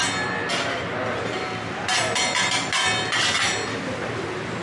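Metal spatula striking a steel teppanyaki griddle. One ringing clink comes shortly after the start, then a quick run of about eight sharp metallic clinks about halfway through as the spatula's edge chops on the griddle.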